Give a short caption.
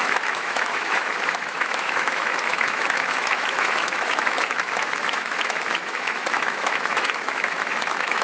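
Large theatre audience applauding steadily: many hands clapping in a dense, unbroken ovation for the bowing cast.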